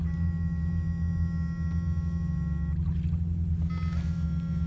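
Backpack electrofishing shocker running with a steady low buzzing hum. Over it sits a high-pitched whine of several tones that comes on just after the start, cuts off about three seconds in and starts again about a second later, as the current to the poles is switched on and off.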